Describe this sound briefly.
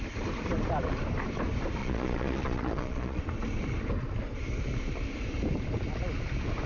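Wind buffeting an action camera's microphone during a fast mountain-bike descent on a dirt trail, mixed with the steady rumble and rapid clattering of the bike and tyres over rough ground.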